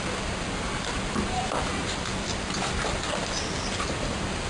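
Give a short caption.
A dog's claws ticking on paving stones as it walks: about ten faint, scattered clicks.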